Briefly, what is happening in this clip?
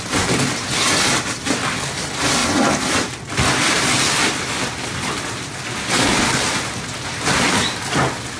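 Thin plastic sheeting rustling and crinkling as it is pulled and bunched off a rolled mattress, in irregular bursts.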